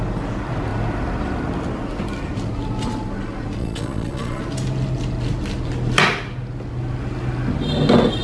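Kitchen knife cutting through a peeled pineapple onto a plastic cutting board: faint small knocks and cutting sounds, with one sharp knock of the blade on the board about two-thirds of the way through, over a low steady hum.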